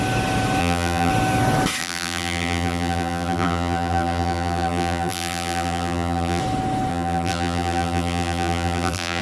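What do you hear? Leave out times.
Foundry molding-line machinery running with a steady hum and a constant whine, broken by several short hisses.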